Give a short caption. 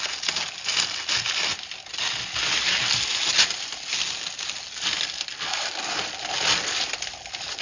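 Steady crinkling and rustling of material being handled close to the microphone.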